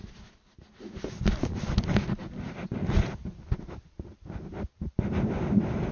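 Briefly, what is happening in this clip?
Phone microphone handling noise: irregular rustling and rubbing as the phone is moved against hair and clothing, in uneven surges with brief sudden dropouts.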